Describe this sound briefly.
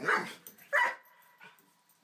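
Nine-month-old Doberman barking in short bursts at a toy horse it is afraid of: fearful, wary barks.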